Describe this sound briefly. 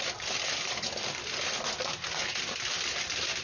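Aluminium foil crinkling under hands handling a whole fish laid on it, in quick irregular crackles.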